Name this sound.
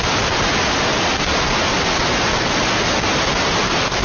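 static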